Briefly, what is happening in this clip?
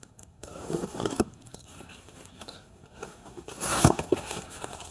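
Cardboard box opened by hand: a few small clicks.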